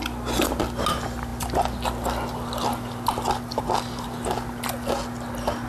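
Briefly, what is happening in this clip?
Close eating sounds of mudskipper stew being spooned up and chewed: irregular small smacks and clicks of chewing, with the spoon tapping in the pot. A faint steady hum runs underneath.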